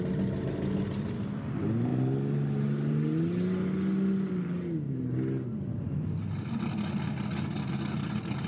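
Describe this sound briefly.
Supercharged big-block Chevy engine of a mega truck running.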